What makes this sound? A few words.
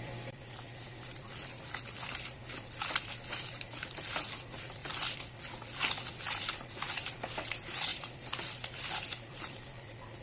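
hand mixing meat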